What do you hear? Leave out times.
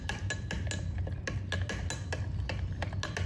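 Kitchen drink-making sounds. A glass is set down on a countertop, with light clinks.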